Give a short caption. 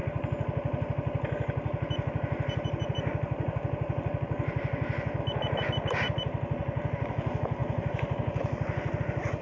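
Automatic motor scooter's single-cylinder engine idling steadily at a fast, even putter.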